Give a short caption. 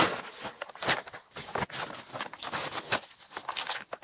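Large fresh leaves being handled and stacked into a bundle on dry leaf litter: irregular rustling and crackling.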